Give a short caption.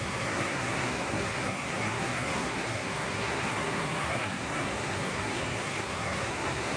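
Water pouring over a lake's overflow outlet: a steady, loud rush of falling water.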